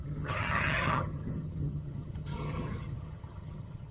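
African elephant trumpeting: one loud blast about half a second in, lasting under a second, then a fainter, shorter call about two and a half seconds in.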